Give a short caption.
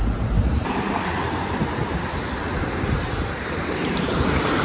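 City street ambience: a steady rush of traffic with wind buffeting the microphone.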